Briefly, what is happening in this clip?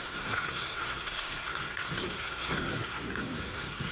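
Mountain bike rolling fast down a wet gravel track: a faint, dense crackle of tyres on grit with small rattles, under a thin steady high whine.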